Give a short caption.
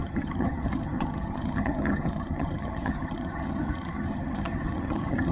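A 7¼-inch gauge miniature locomotive running along the track: a steady rumble from the train, with the wheels giving several irregular clicks as they cross rail joints and pointwork.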